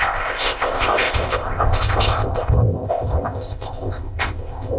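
Water poured from an electric kettle into a pot on the stove, a steady splashing hiss that fades out after about two seconds, followed by a few light clicks and knocks.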